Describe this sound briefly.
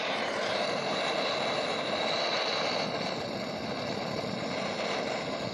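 Hand-held butane blowtorch burning with a steady hiss as its flame is played over a cast-iron engine block, burning off oil that keeps leaching out of the iron's pores.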